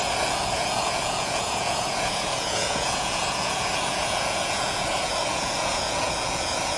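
Handheld gas torch burning with a steady, even hiss while heating heat-shrink tubing on a wire splice.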